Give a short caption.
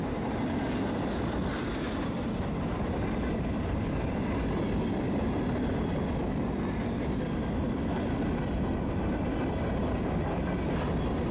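Freight cars, tank cars and covered hoppers, rolling past close by: a steady rumble with the rhythmic clatter of wheels over the rail joints, and a faint high wheel squeal now and then.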